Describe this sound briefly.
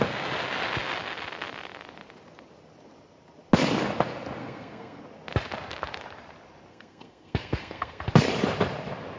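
Aerial fireworks shells bursting overhead one after another, about a dozen in all.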